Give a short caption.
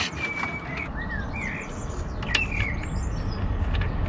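Small birds chirping in the background while hands work at a car's gearbox filler hole, with low handling rumble.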